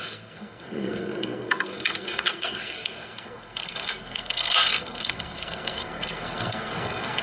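Small clicks, ticks and rustling of wires and plastic parts being handled and tucked into the open plastic chassis of a Philips D6350 cassette recorder, with one sharper click just after halfway.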